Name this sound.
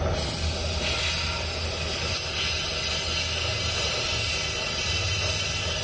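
spray wand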